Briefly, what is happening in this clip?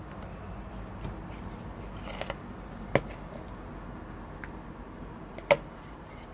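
Metal spoon clinking and scraping against a glass jam jar and a china plate: about ten scattered sharp taps and clicks.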